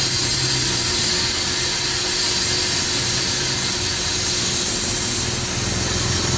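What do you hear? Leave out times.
Epson L3210 ink-tank printer printing a test page.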